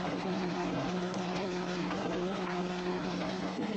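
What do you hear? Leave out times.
Aquarium filter running: a steady low hum over a faint hiss, with a couple of faint ticks.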